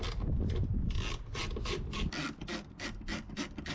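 Ratcheting hand driver undoing the T25 Torx screws that hold a Smart Fortwo 451 headlamp. Short rasping ratchet strokes, irregular at first, then settling into an even run of about four to five a second.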